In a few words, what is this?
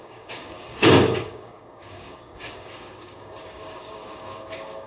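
bang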